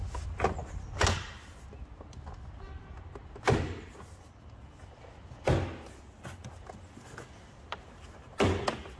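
Plastic retaining clips of a Seat Leon Mk3 front door card popping out of the door as the panel is pulled off by hand. There are four loud sharp snaps a couple of seconds apart and a few smaller clicks between them.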